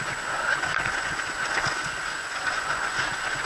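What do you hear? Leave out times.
Mountain bike rolling over a bumpy grass-and-dirt trail: a steady rush of tyres and wind.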